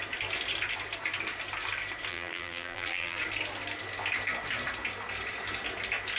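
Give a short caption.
Hot cooking oil in a wok sizzling and crackling steadily after the stove has been turned off.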